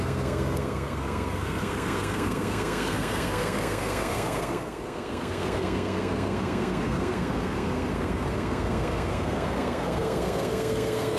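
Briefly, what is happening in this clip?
Road traffic passing close by: the diesel engines of heavy trucks, along with cars and motorcycles, running past on the highway.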